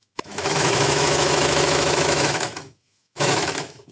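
Electric domestic sewing machine stitching fabric. A click, then a steady run of about two and a half seconds, a brief stop, and a short second burst of stitching near the end.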